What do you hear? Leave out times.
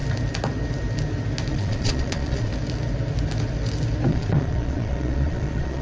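Vinyl record surface noise as the turntable's stylus tracks the silent lead-out groove.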